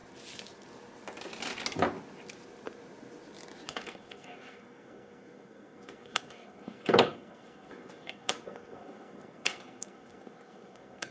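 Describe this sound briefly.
Wire and small crimp terminals being handled and worked with hand tools: scattered sharp clicks and snips.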